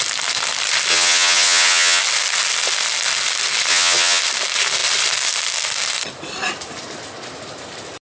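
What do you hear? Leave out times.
Food frying in hot oil in a steel wok.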